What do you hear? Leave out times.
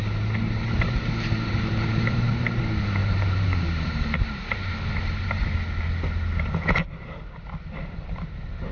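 Jet ski engine running at speed amid spray and wind.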